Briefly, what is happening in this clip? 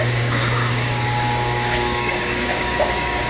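Steady low electrical hum of mains-powered equipment, with a few faint ticks.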